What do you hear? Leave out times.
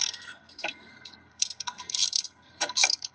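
Hand ratchet clicking in short runs as a guard's mounting bolt is tightened, over a low steady hum.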